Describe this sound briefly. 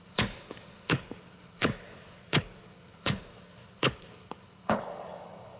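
Footsteps climbing stone stairs.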